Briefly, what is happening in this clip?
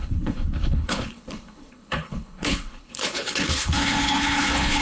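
Screwdriver scraping and clicking against a plastic switch wall plate as the plate is worked off.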